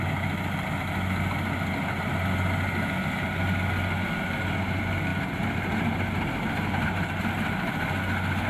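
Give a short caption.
Kubota DC-70 Plus combine harvester running steadily as it cuts rice: a constant low engine hum with a steady high whine above it.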